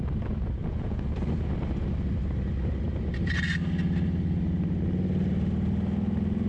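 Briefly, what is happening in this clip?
Motorcycle engine running on the road, with wind rushing over the microphone.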